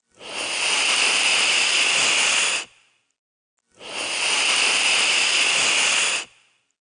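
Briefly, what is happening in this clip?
Snake hissing in long, repeated breaths.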